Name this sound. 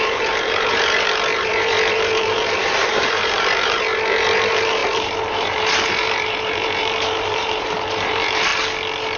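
power tool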